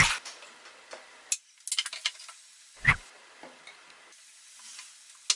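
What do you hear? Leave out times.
Liquid poured from a plastic bottle into a clear plastic measuring jug.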